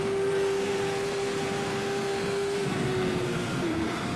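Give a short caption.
Onboard sound of a Suzuki GSX-R1000 K5 superbike's inline-four engine running hard over wind rush.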